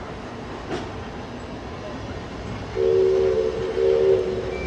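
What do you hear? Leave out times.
Steam whistle of the L-class steam locomotive L-3095, blown in two long blasts.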